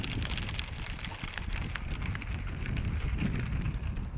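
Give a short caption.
Wind buffeting the microphone as a steady, uneven low rumble, with scattered small clicks and ticks over it.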